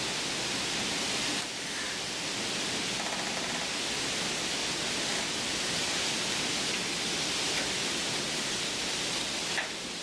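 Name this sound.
noise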